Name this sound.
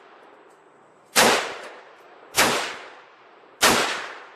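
gunshot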